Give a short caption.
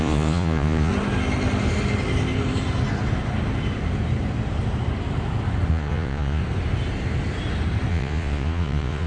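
Steady city road traffic: a continuous low rumble of passing vehicles.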